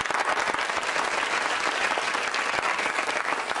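Applause from many people clapping, starting suddenly and cut off abruptly about four seconds later.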